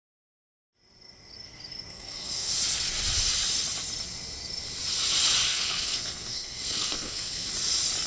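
Night-time insect chorus, crickets trilling steadily and high-pitched, over a hissing noise that swells and eases a few times. It starts after about a second of silence.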